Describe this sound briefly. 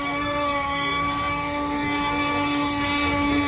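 Radio-controlled racing boat's motor running at speed, a steady whine with many overtones.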